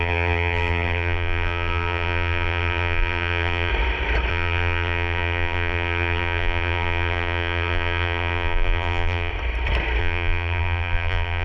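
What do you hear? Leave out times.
Honda CRF250 dirt bike's single-cylinder four-stroke engine running under way, its pitch rising and falling several times as the rider opens and closes the throttle, over a steady low rumble.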